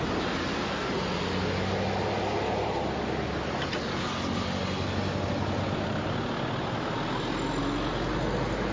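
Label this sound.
bus horn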